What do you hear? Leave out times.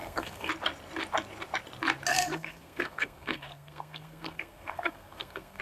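A person chewing food close to the microphone: a steady, dense stream of wet mouth smacks and clicks.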